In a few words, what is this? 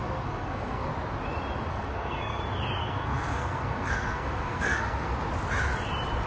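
squirrel monkey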